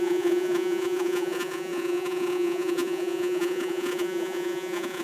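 Rotovac rotary carpet-cleaning machine running as it is pushed over carpet: a steady motor hum with a whir from its spinning brush heads and suction.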